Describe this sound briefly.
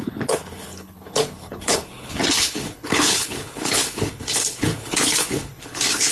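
Hands squishing, poking and pressing a milk-tea-coloured foam slime with black bead 'pearls' mixed in, making many irregular sharp, wet clicks and pops.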